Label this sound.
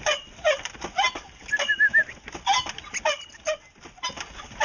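dog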